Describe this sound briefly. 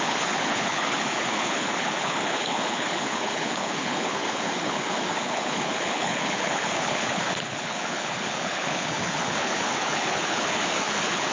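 Muddy flash-flood runoff rushing down a desert wash: a steady rushing of water.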